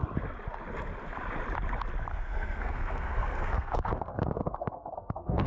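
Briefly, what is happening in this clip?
Water heard through a submerged camera: muffled gurgling and sloshing over a low rumble, with scattered knocks as the camera moves in shallow water.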